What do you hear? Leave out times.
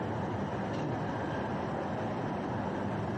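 Steady industrial running noise of a rotational moulding machine.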